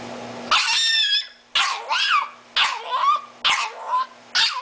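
Miniature Italian greyhound giving five high-pitched, yowling screams about a second apart. Each call bends up and down in pitch like a sung "mommy", beginning just under a second in.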